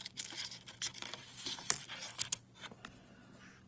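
Nickels clicking and clinking against each other as they are pushed apart and picked out of an opened coin roll: a run of sharp metallic ticks, the loudest a little before two seconds in, dying away about three seconds in.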